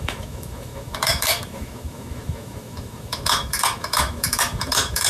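Pull-chain switch on a Hunter Stratford ceiling fan being pulled by hand: sharp metallic clicks, a pair about a second in and then a run of six over the last couple of seconds, over a faint steady hum.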